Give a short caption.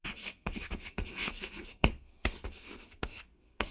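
Chalk writing on a chalkboard.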